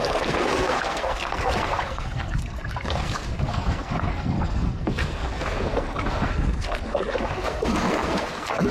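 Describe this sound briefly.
Water rushing and splashing around a kayak running small rapids, with a couple of sharp knocks and wind on the microphone.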